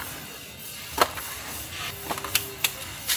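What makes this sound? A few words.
shoes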